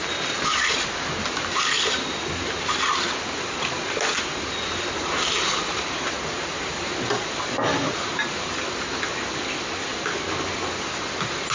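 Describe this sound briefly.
Hands working the lead wires, insulating sleeving and cotton tape on a freshly wound electric motor stator.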